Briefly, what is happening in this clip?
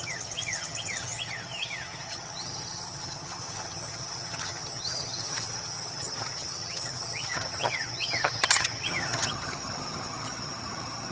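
Outdoor summer ambience: a steady high-pitched insect buzz with many short, falling bird chirps over a low, steady hum.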